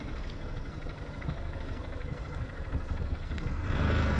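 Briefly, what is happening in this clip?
A vehicle running: a steady noisy rumble with a low engine hum that shifts up and down in pitch.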